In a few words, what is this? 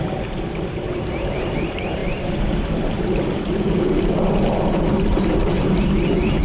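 jet airliner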